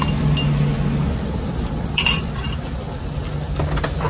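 A spoon clinking against a glass bowl as crab fat is scraped out into a cooking pot: a few sharp clinks, the loudest about two seconds in.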